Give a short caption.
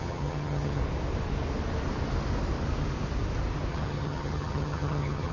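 Steady downtown street traffic with a low rumble of passing vehicles.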